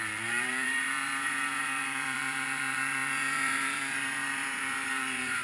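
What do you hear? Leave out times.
A 600 snowmobile engine running hard at high revs up a climb.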